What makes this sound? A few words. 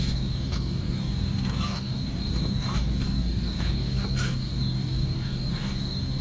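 putty knife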